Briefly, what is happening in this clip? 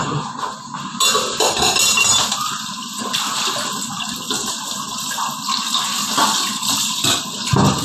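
Kitchen knife cutting squash on a wooden cutting board: irregular knocks of the blade striking the board over a steady rushing noise.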